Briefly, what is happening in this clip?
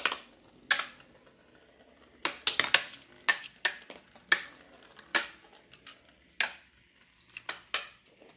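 Two Beyblade spinning tops, L Drago Destroy and Engaard, clashing against each other and the rim of a metal pan stadium.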